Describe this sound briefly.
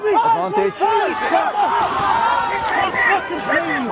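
Several men shouting over one another in a rugby maul.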